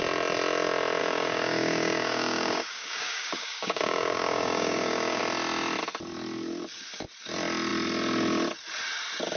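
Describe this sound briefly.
Jackhammer breaking up a concrete slab, running in long bursts with short pauses between them.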